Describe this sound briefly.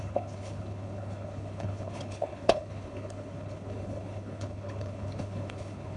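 Long-haired German Shepherd licking yogurt out of a plastic yogurt pot, wet licking and smacking with now and then a sharp click as its tongue or teeth knock the plastic cup. A steady low hum lies under it.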